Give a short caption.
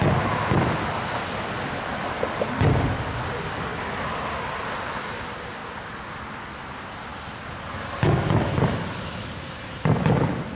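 Aerial fireworks shells bursting in the distance.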